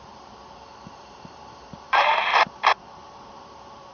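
Railroad radio on a scanner: about two seconds in, a half-second burst of thin, clipped radio voice, followed by a short squelch burst.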